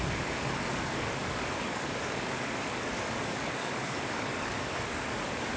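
Heavy rain pouring down steadily: a dense, even hiss.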